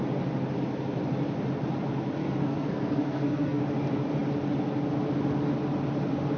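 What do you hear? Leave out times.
A Jaguar's engine droning steadily with road noise as the car cruises at an even speed.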